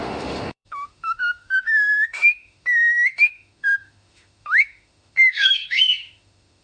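A cockatiel whistling a string of short, clear notes, some held level and some sliding upward, ending in a warbled phrase.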